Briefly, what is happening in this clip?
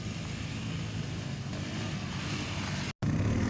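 ATV engines.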